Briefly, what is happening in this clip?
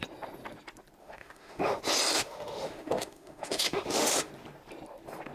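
Close-up eating sounds.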